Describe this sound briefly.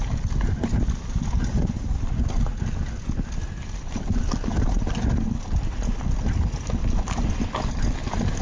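Bicycle rattling and knocking over a rough gravel track in a dense, uneven clatter, with rumble from wind on the microphone.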